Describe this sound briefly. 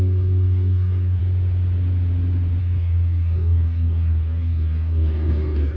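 Four-cylinder dirt-track race car's engine running steadily at a low, even speed, heard from inside the car, its pitch rising and falling slightly now and then.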